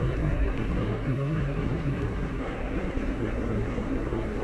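Diesel locomotive engine running steadily, a low drone that rises slightly in pitch towards the end.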